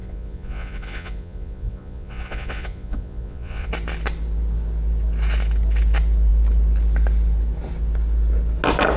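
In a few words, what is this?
carving gouge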